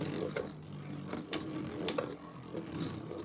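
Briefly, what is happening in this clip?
Two Beyblade Burst spinning tops whirring steadily in a plastic stadium.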